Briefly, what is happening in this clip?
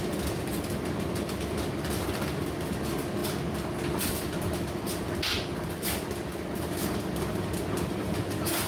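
Indesit IDC8T3 condenser tumble dryer running mid-cycle: a steady motor and fan hum with the drum turning, and scattered clicks and knocks.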